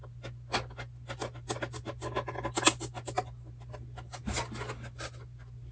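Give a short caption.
RC body scissors cutting through a painted polycarbonate RC car body: a run of short, irregular snips and clicks, a few sharper ones standing out.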